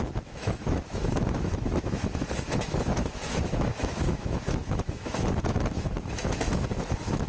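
Wind buffeting the microphone from a passenger train running at speed, in gusty, uneven swells, over the low rumble of the coaches' wheels on the track.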